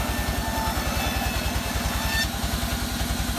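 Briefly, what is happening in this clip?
Band sawmill running steadily as a waru log is fed through the blade, a constant low mechanical hum with a fast even pulse.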